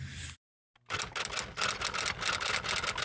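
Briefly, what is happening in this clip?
Typewriter clacking.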